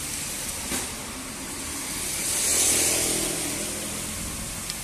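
Road traffic passing close by: a steady engine hum, swelling as one vehicle goes past about halfway through.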